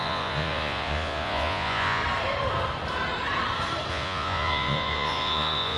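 A busy volleyball gym: many voices and shouts from players and spectators, with volleyballs being hit and bouncing on the court floor, all echoing in the large hall.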